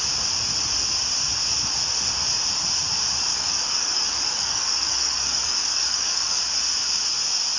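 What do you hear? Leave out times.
Cicadas in the trees singing in a loud, steady, unbroken chorus.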